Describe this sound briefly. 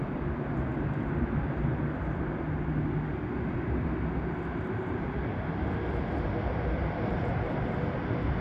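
Boeing 747 jet engines rumbling as the airliner rolls along the runway, with a faint whine that rises in pitch.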